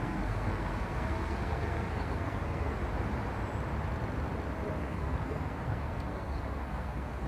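Class 220 (V200) diesel-hydraulic locomotive and its train pulling away into the distance: a steady low rumble of the running train.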